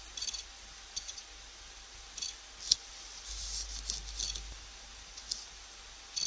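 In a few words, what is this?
clicks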